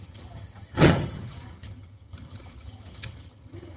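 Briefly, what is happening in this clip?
Hot glue gun being used on a corrugated cardboard strip.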